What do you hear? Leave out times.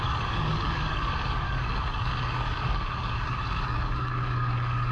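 Motorboat engine running steadily at speed.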